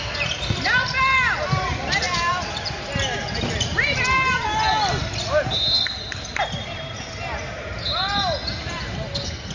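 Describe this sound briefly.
Basketballs bouncing and sneakers squeaking on a hardwood gym floor during play, with shouts and chatter from players and spectators echoing around a large hall.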